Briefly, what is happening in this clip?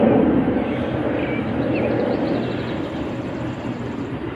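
Outdoor background noise.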